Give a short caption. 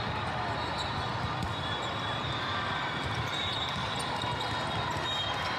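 Ball hits and bounces in a large gym during volleyball play.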